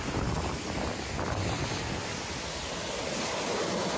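Pacific Ocean surf breaking and washing up a sandy beach, with wind gusting on the microphone.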